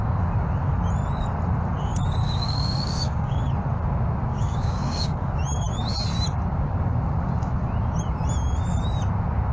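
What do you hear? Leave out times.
Birds chirping.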